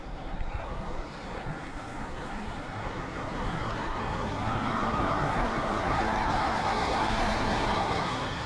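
A Ford Ranger race truck's engine running at speed on an oval track. It grows louder as the truck comes down the straight and passes, loudest about five and a half to seven and a half seconds in, then eases off.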